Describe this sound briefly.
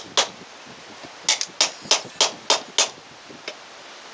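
Blacksmith's hand hammer striking metal on an anvil.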